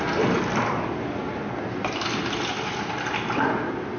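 Carbonated soda poured from an aluminium can into disposable cups, a splashing liquid pour that eases about a second in and picks up again at about two seconds.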